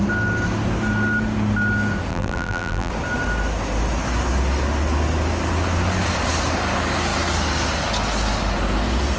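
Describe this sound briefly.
Caterpillar 336E excavator's diesel engine working under hydraulic load, its pitch rising and falling as the boom and bucket swing and dig.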